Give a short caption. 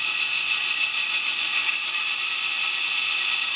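2x72 belt grinder running a fine Scotch-Brite surface conditioning belt, with a steel knife blade held against it to finish the bevel: a steady high whine with a hiss.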